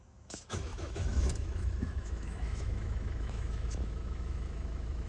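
GWM Cannon's 2.0-litre four-cylinder turbo-diesel starting about half a second in, flaring up briefly and then settling into a steady idle.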